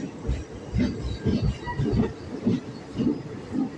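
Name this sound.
train wheels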